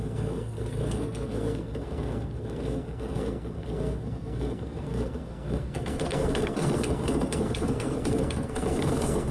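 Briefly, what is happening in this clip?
Cable car gondola running along its rope, heard from inside the cabin.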